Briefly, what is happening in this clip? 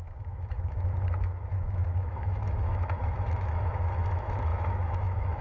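Bicycle rolling over a brick-paved street, heard through a handlebar-mounted GoPro Hero 4: a loud, steady low rumble from the road vibration, with frequent small clicks and knocks as the bike bumps over the bricks.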